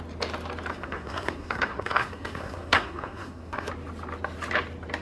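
Thick paper pages and card inserts of a handmade junk journal being turned and handled: a run of soft rustles and light clicks and taps, with a sharper flick about three seconds in.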